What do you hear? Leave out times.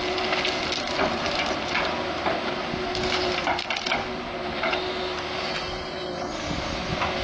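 Doosan DX180 LC tracked excavator running with a steady tone while its bucket digs into forest ground, with frequent sharp cracks and snaps of roots and wood breaking.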